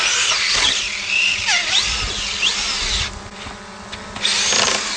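Traxxas Slash RC truck's electric motor whining up and down in pitch as it is punched on and off, driven hard over snowbanks, over a steady low hum. The whine drops away for about a second past the middle, then picks up again.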